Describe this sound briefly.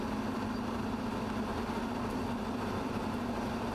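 Naturally aspirated Volvo 245 with a 3-inch exhaust cruising at highway speed, heard from inside the cabin: a steady engine and exhaust drone mixed with the car's own running noise.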